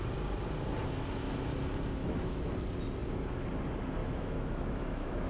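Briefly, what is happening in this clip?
Wind rushing over the microphone on a moving Honda PCX 150 scooter, with the scooter's single-cylinder engine running underneath, its note rising and falling a few times with speed.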